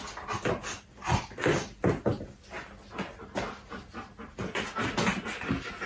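Soft scuffs and a few short thumps of a large dog moving and jumping about on artificial turf, with faint dog sounds among them; the thumps are loudest about one to two seconds in.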